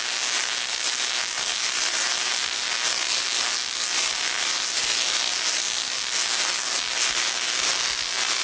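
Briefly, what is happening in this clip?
Medium-sized spark-gap Tesla coil, fed by a 12,000-volt neon sign transformer, running at high power: its sparks crackle continuously at an even level as they stream sideways off the torus.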